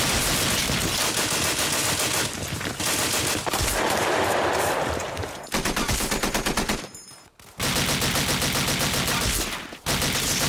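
Automatic machine-gun fire, a dense rapid rattle of shots, in long bursts that break off for a moment a little past halfway and again briefly near the end.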